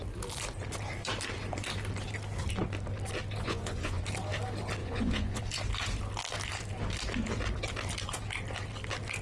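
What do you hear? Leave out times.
Close-up eating sounds of fried samosas and raw green chillies being bitten and chewed: scattered crisp crunches and wet mouth sounds, over a steady low hum.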